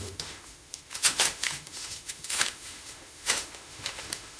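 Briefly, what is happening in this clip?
Parson Russell Terrier puppies at play.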